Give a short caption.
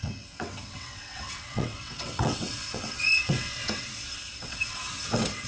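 Workshop handling of an antique hand plane and tools: a long run of irregular clicks and knocks.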